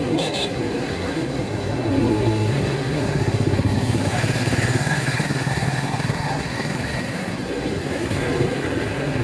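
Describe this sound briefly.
Street traffic: motor vehicles such as auto-rickshaws and motorcycles running and passing, as a steady rumble.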